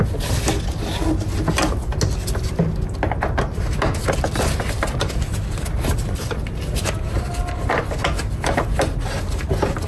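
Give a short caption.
Scattered clicks, taps and scrapes of hand tools and loosened metal parts being handled while the intake manifold bolts are undone and the manifold is worked free.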